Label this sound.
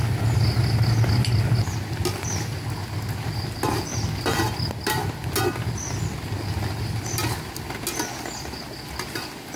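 engine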